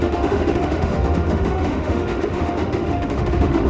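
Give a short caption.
Keihan electric train running, a steady rumble with a faint steady tone over it.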